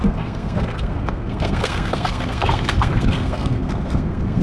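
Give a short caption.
Wind on the microphone and water moving around a kayak, under a run of irregular small splashes and clicks as a hooked fish is played to the surface beside the boat.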